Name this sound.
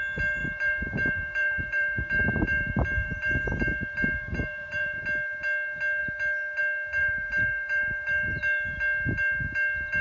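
train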